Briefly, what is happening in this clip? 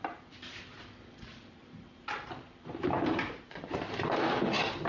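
Kitchen handling sounds: utensils clattering and a wooden cutting board knocked down onto a stainless-steel sink drainer.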